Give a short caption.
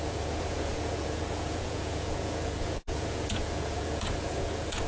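Single key presses on a computer keyboard.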